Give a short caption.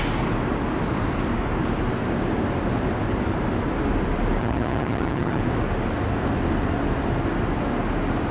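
A steady, even rushing background noise that runs without a break, with no speech over it.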